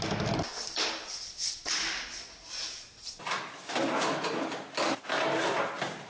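Irregular knocks, clicks and rattles of hands and tools working loose parts of a car's air-intake in the engine bay, with a low rumble that stops about half a second in.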